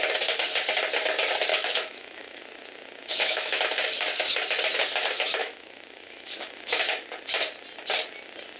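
Lego Technic robot dog's small motor, a Tomy Aero Spider motor, driving its plastic gear train and legs: a fast, fine clicking clatter. It comes in two runs of about two and a half seconds each with a pause between, then several short bursts as the dog starts and stops.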